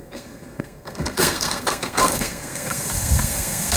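Handling and movement noise from someone walking with a phone camera: a few sharp clicks and knocks, with a low rumble building after about three seconds.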